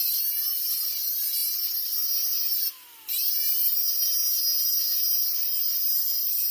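Dental lab micromotor handpiece spinning a bur inside a screw-access hole of a cast metal implant bar, finishing the casting: a loud high-pitched whine whose pitch dips and climbs as the bur bites. It stops briefly twice, just after the start and about two and a half seconds in, then cuts off shortly before the end.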